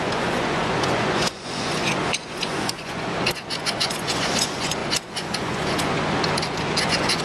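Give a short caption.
Small metallic clicks and scrapes of a hand tool working an old kill switch and its metal backing plate off a dirt bike's handlebar. The clicks come irregularly.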